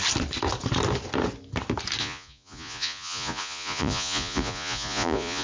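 Small gel polish bottles and their packaging being handled: a run of short, irregular clicks and knocks with crinkling of wrapping.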